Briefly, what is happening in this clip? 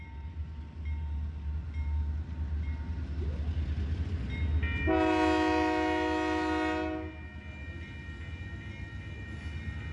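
Freight locomotive air horn sounding a series of blasts, four long and one short, over the steady low rumble of the train's diesel engine.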